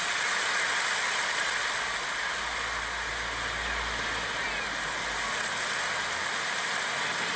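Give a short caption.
Sea waves washing onto a sandy beach.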